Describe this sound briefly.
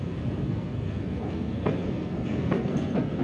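Passenger train running over a steel railway bridge, heard from the moving coach: a steady rumble of wheels on rail.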